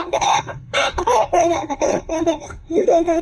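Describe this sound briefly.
A toddler laughing: a few short bursts.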